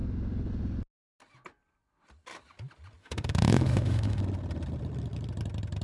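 Motorcycle engine running on the road, cut off abruptly about a second in. After a near-silent gap with a few faint clicks, a motorcycle engine starts up loudly about three seconds in, peaks briefly and then keeps running steadily.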